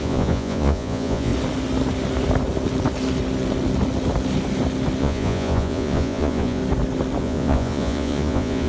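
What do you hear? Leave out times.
Tow boat engine pulling a barefoot water skier.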